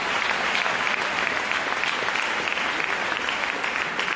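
A large congregation applauding: dense, steady clapping.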